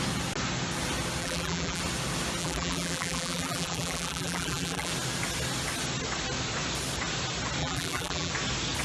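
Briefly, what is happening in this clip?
Komori Lithrone LS429+CX four-colour sheetfed offset press running: a steady, even rush of machine and air noise with a low hum underneath.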